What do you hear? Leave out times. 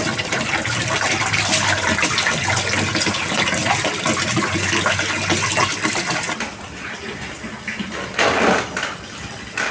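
Tap water running into a large basin while bowls are rinsed under it, with a few sharp knocks of dishes against each other.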